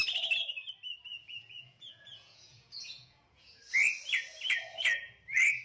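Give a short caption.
Caged songbird singing: repeated bursts of rapid, high chirping notes with short pauses between phrases, mixed with sharp clicks.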